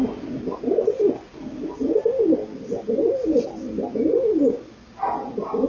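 Domestic pigeon cooing: a run of low, rising-and-falling coos about one to two a second, with a short pause about four and a half seconds in before it coos again.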